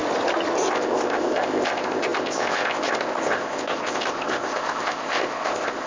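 Irregular small clicks and rustles of a nylon trammel net being hauled in and picked over by hand, a small spider crab being worked loose from the mesh, over a steady background hiss.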